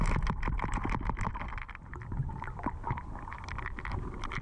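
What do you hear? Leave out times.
Underwater sound picked up by a camera in its waterproof housing during a free dive in moving river water.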